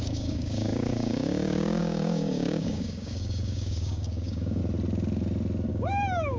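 650cc Kawasaki Ninja engine in a homemade off-road quad running under way across a grassy field, its pitch rising and falling about one and a half seconds in, then holding steady.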